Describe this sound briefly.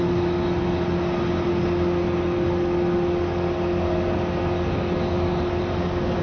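MT54 traction motors of a 185 series electric train growling at a steady pitch as the train runs at speed, over the rumble of wheels on rail, heard from inside the motor car.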